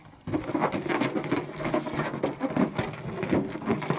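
Small inflated latex balloons being handled and tied together, giving an irregular run of rubbing and clicking sounds that starts about half a second in.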